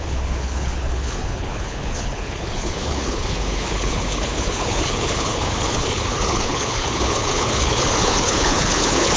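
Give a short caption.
Fast-flowing creek water rushing over rocks and a concrete ledge, making a steady, unbroken noise.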